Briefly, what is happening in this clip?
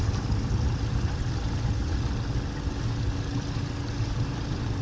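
Honda 90 four-stroke outboard motor running steadily at low trolling speed, a constant hum over the rush of water and wind.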